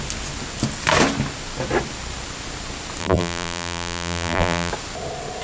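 Knocks and clatter of objects being handled on a desk close to the microphone: a handful of separate knocks, the loudest right at the start.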